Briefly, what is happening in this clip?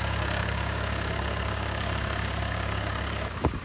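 Swaraj 744 FE tractor's three-cylinder diesel engine running steadily as it pulls through the field.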